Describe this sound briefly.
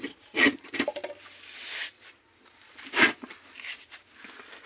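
Dry potting medium being scooped with a cut-off plastic bottle and poured into a plastic tub.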